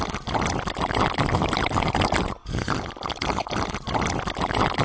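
Fish curry gravy boiling hard in a metal kadai: a dense, continuous bubbling sizzle full of small pops.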